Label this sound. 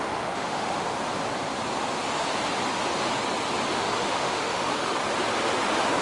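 ocean waves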